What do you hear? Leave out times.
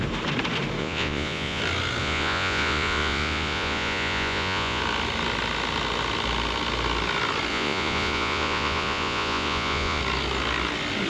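WEN 6010 six-inch orbital waxer/polisher running steadily while buffing wax on the golf cart's body.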